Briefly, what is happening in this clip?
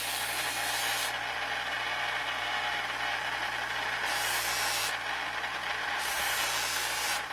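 Powertec bench buffer running with a steady motor hum while a small part is held against its buffing wheel, the rubbing hiss swelling and easing with the pressure.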